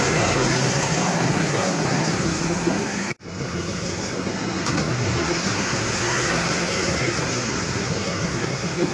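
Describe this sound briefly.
Indistinct background voices mixed with passing street traffic.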